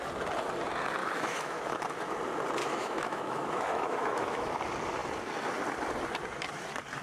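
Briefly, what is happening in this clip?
Skateboard wheels rolling over rough asphalt and concrete, with several sharp clacks of the board striking the ground.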